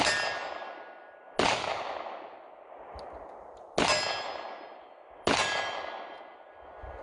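Taurus 905 snub-nosed 9mm revolver fired four times, slow aimed shots about one and a half to two and a half seconds apart. Each sharp report is followed by a long ringing tail that fades away before the next.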